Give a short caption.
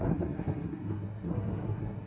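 Komatsu PC200 hydraulic excavator's diesel engine running steadily as the bucket digs, with clatters and knocks of soil and rock against the bucket.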